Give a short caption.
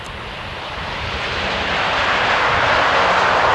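The four CFM56 jet engines of an SAS Airbus A340-300 on its landing roll-out.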